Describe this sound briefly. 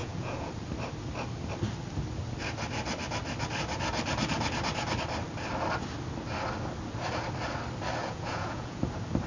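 Felt-tip marker scratching on paper, faintly: short separate strokes.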